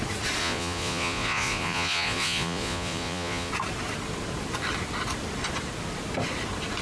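Paper sticker-book sheets being handled: a few faint light taps, then a cluster of paper rustling as a sheet is lifted and turned near the end.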